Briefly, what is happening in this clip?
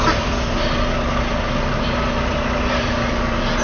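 Semi truck's diesel engine running steadily at low revs, heard from inside the cab as the rig is slowly maneuvered into place, with a few faint clicks.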